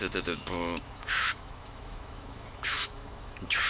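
A man's wordless, croaky vocal exclamation in the first second, followed by three short hissing sounds.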